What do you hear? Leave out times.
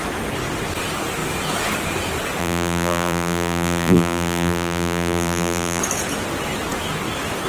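Steady background hiss.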